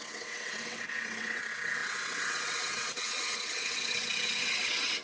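Wood lathe running with a steady motor whine, while something held against the spinning sycamore plate makes a continuous hiss for about five and a half seconds that stops abruptly.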